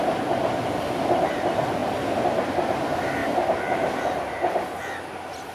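A loud steady rumble that fades away near the end, with a few faint short chirps from a juvenile Eurasian tree sparrow over it.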